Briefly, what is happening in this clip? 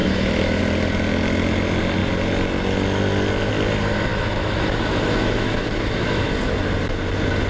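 All-stock Honda TMX 125's single-cylinder four-stroke engine pulling at road speed.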